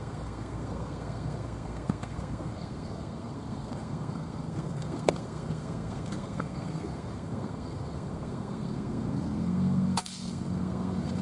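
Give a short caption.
Air rifle firing 4.5 mm pellets.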